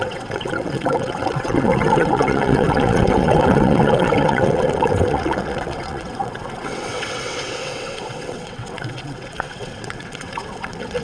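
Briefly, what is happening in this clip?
Scuba diver breathing through a regulator underwater, three slow breaths: each a brief hiss of inhaling.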